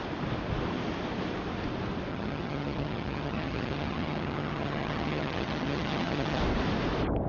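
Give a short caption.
Whitewater rapids rushing and breaking around a kayak, with wind on the microphone.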